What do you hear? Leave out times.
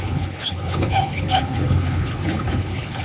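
JCB 3DX backhoe loader's diesel engine running steadily under load while the backhoe arm works, with scattered knocks and clanks from the bucket and root.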